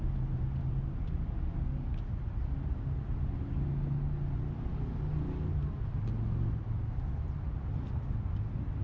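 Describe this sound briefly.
Steady road traffic on a wide city boulevard.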